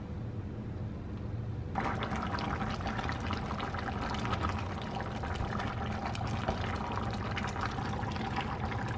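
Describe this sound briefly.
Thick mutton curry bubbling as it simmers in a pan, a dense crackle of popping bubbles.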